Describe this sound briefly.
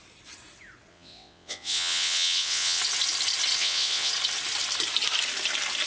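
Bata fish pieces, rubbed with salt and turmeric, frying in hot oil in a metal kadai.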